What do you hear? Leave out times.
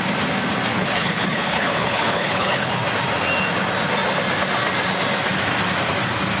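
Empty double-stack well cars of a freight train rolling past steadily, steel wheels running on the rails.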